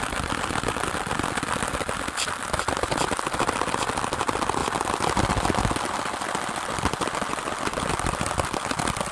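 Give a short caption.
Very fast finger tapping and scratching on a small packet and a cardboard box, mixed with hand sounds, packed into a dense, continuous crackling patter.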